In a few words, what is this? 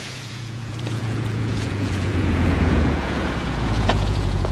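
waves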